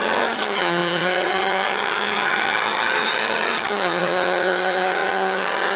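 Rally car's engine at full throttle, heard from inside the cockpit, its pitch climbing as it accelerates, with two quick drops in pitch at upshifts about half a second in and about four seconds in.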